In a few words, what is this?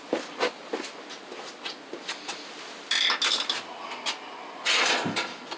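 handling noise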